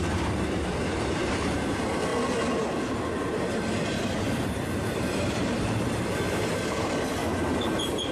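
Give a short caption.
Intermodal freight train of trailers on flatcars rolling past close by: a steady rumble with wheels clattering over the rail joints.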